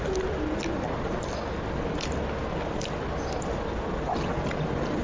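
Eating rice by hand: fingers mixing rice on a steel plate and mouth chewing, heard as scattered soft clicks and smacks over a steady background hiss.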